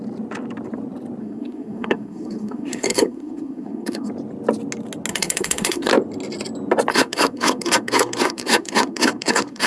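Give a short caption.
Small hand-tool sounds on steel: a needle file scraping a Galil rifle bolt's locking lug in short strokes, taking down the bright contact marks to fit the bolt to its receiver, with scattered clicks as the parts are handled.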